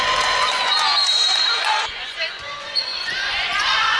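Indoor volleyball court sounds: scattered voices of players and spectators in the hall, with knocks of the volleyball being handled and struck as play restarts. The level drops about two seconds in.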